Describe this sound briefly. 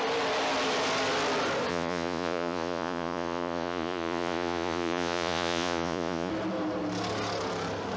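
Several modified stock car engines running at racing speed on a dirt oval, their pitches rising and falling as the cars pass.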